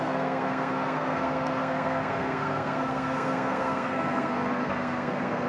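Airbus A380 on final approach, its four Rolls-Royce Trent 900 engines running steadily at approach power: a constant rushing hum with a few held whining tones.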